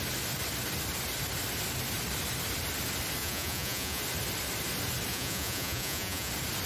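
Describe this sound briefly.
The Sendang Gila waterfall rushing steadily: an even, unbroken noise of falling water.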